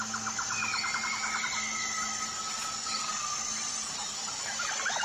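Rainforest soundscape: birds calling over a steady high insect drone, with a rapid trill near the start, long gliding whistles, and a loud flurry of quick curving calls near the end.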